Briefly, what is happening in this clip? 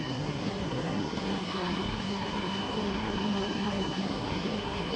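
Steady hum and whir of stationary W7 series Shinkansen trains idling at the platform, their onboard equipment and air conditioning running, with a faint steady high whine over it.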